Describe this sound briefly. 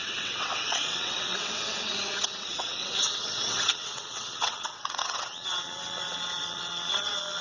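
Small toy quadcopter drones' electric motors and propellers whining, the pitch rising and falling as they are throttled up and down.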